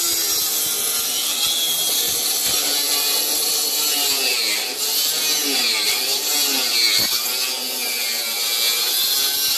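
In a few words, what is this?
angle grinder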